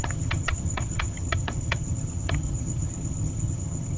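A cricket chirring steadily in the background, with a string of light clicks during the first two and a half seconds from footsteps on a hard tiled floor.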